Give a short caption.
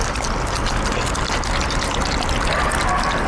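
Two pit bulls lapping and licking a soft, wet breakfast of sour cream, cottage cheese and kefir from their bowls: a steady run of small wet clicks and slurps.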